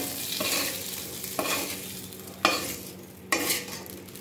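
Wooden spatula scraping and scooping fried okra pieces across an aluminium kadai, with the oil sizzling. There are five or six sharp scrapes about a second apart, and the sizzle dies down near the end as the pan is emptied.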